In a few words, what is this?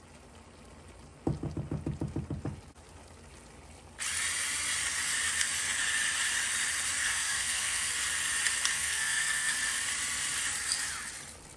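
pepper grinder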